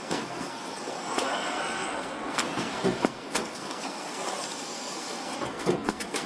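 A moving vehicle running steadily, with frequent sharp clicks and rattles over the noise and a faint high whine now and then.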